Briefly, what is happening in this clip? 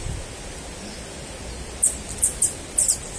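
Small songbirds giving short, very high, thin down-slurred chirps: a few scattered ones.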